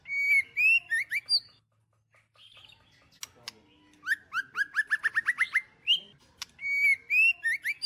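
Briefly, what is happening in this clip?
White-rumped shamas singing and calling: bursts of varied whistled phrases and harsh chattering notes.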